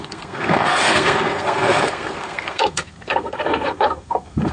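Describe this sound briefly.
Intermittent metallic clicks and clattering of hand tools and bolts being handled while a clutch-puller tool is fitted to an A/C compressor clutch plate. Short bursts of rattling are separated by single sharp clicks and quieter gaps.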